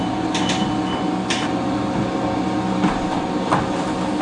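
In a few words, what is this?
treadmill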